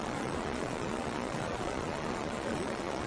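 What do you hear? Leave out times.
Muddy floodwater rushing down a street as a fast torrent, a steady, even roar of moving water.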